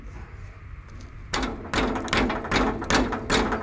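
A wrench being worked hard on a stuck steel lid of a hydraulic valve housing: a rapid run of metal clanks and rattles starting about one and a half seconds in. The lid is seized and not coming loose.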